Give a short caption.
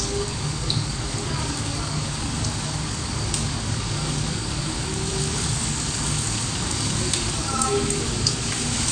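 Breaded aloo chicken cutlets sizzling as they shallow-fry in hot oil, with scattered crackles.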